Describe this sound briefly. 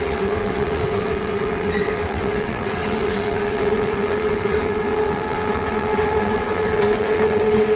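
Sotetsu 8000 series electric train's running sound heard from on board. A motor whine rises slightly in pitch over a steady rumble of wheels on track.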